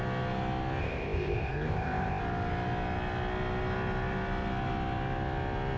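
Apollo Intensa Emozione's 6.3-litre naturally aspirated V12 pulling hard under acceleration. Its note climbs steadily in third gear, then a quick upshift to fourth about one and a half seconds in drops the pitch, and it climbs again.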